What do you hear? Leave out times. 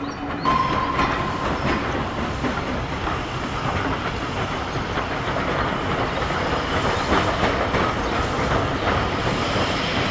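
Steam locomotive working a train, its exhaust beats and hiss of steam growing steadily louder as it approaches.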